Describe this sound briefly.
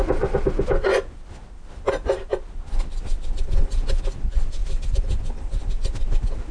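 Chef's knife mincing garlic on a wooden cutting board.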